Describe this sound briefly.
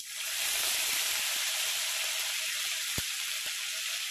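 Hot oil sizzling in a kadai as crushed ginger and tomato pieces go into a tempering of cumin seeds and dried red chilli.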